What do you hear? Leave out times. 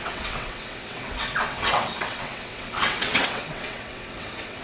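Pug puppy whimpering and crying over and over in short, high whines, begging for food.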